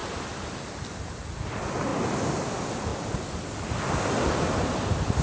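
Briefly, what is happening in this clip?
Sea waves breaking and washing up a pebble beach.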